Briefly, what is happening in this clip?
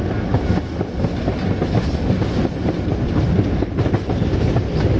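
Freight train hauled by an LDH1250 diesel-hydraulic locomotive, heard riding aboard: a steady rumble of wheels on the rails with clickety-clack over the rail joints.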